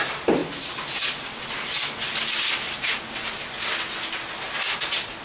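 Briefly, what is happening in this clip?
Thin Bible pages being leafed through and turned by hand: a string of short, irregular papery swishes and crinkles.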